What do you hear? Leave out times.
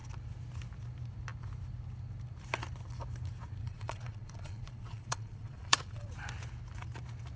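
Scattered plastic clicks and light rattling as a motorcycle's plastic battery case and cover are handled and fitted.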